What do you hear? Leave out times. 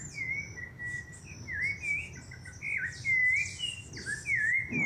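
Black songbirds (pássaros-pretos) calling.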